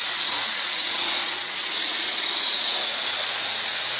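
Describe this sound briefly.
Stihl MS 181 two-stroke chainsaw with a carving bar running at high revs and cutting into English oak, its engine pitch repeatedly falling and rising as the cut goes on.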